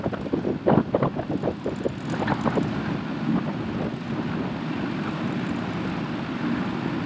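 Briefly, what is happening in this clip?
Caterpillar 535D skidder's diesel engine running as the machine drives along pavement, its level rising and falling, with wind on the microphone.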